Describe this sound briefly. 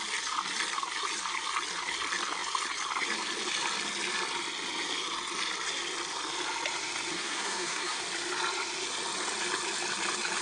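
Water from a garden hose splashing loudly into a metal bucket as it fills.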